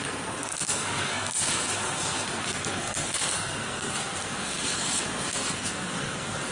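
Pages of a paperback textbook being opened and flipped through by hand: a scatter of short, crisp paper rustles and snaps over a steady low hiss, the sharpest a second or two in.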